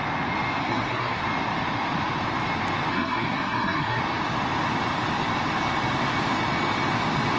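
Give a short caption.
Boeing 767-300ER's twin jet engines at takeoff power.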